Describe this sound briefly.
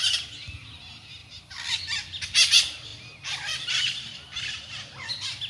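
Many birds calling and chirping at once in the trees: a steady mix of short high chirps.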